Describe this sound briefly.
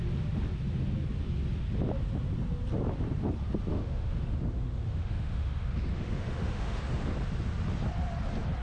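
Steady wind buffeting the camera microphone with a heavy low rumble, over the wash of small waves breaking on the beach.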